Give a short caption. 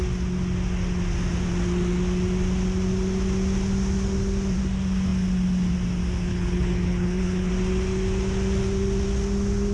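Yamaha FZS1000's inline-four engine running under way.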